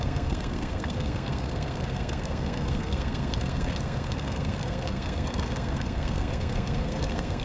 Lithuania, Utena, near the dam
some waterstream falling down near the dams waterfall roaring
1 March 2011, 16:05